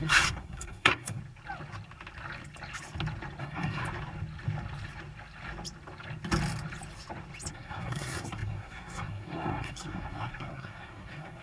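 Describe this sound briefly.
Water rushing along the hull of a small sailboat under sail, with wind buffeting, as a continuous low rumbling wash. Scattered sharp knocks and clicks come from the boat's lines and fittings.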